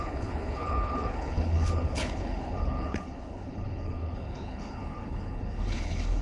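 Rumbling handling noise from a handheld camera moving through empty rooms, with a faint high tone that comes and goes like a beep and one sharp click about two and a half seconds in.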